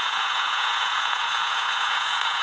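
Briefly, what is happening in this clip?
Steady static hiss from the speaker of a Danita 86 six-channel CB radio, with no transmission coming through, broken by a few faint clicks.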